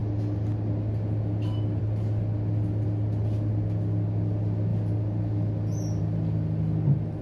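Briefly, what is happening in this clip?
Scania K230UB bus's diesel engine heard from inside the bus, running with a steady low drone while the bus stands at a stop.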